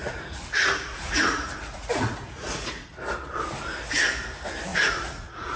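A man's short, sharp breaths out through the nose and mouth, about six at irregular intervals, as he exhales with punches while shadowboxing.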